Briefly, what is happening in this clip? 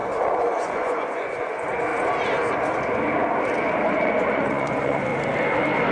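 Concorde's four Olympus turbojet engines on approach: a continuous jet noise with a high whine that slowly falls in pitch.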